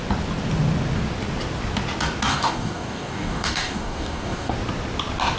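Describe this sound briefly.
Scattered small clicks and ticks of a 2 mm hex driver working screws out of a DJI Phantom 2's plastic leg, with the tiny screws set down in a plastic lid.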